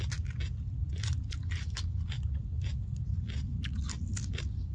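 Close-up crunching of a raw sweet pepper being bitten and chewed: a quick, irregular run of sharp, crisp crackles over a steady low rumble.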